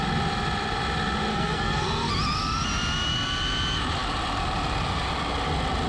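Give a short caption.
Onboard sound of a Traxxas Slash Ultimate RC truck on a 2-cell battery: the brushless motor whines, its pitch gliding upward in steps several times as the truck accelerates, over a steady rumble.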